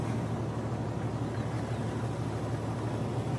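Jeep Wrangler engine idling, a steady low rumble.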